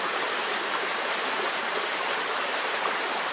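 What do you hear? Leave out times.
Small rocky forest creek running, a steady rush and babble of shallow water over stones.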